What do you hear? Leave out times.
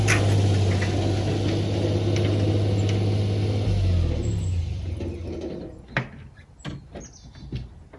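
Small engine of a Japanese mini truck (kei truck) running steadily as it drives slowly over grass and pulls up.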